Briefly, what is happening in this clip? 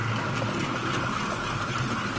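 A Fleischmann HO tinplate model train running: a small electric motor whirring with a fast, steady run of clicks.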